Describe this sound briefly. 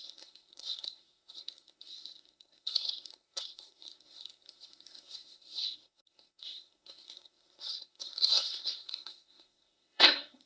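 Thin plastic wrapping crinkling and rustling in irregular bursts as it is untied and pulled off a hammer handle.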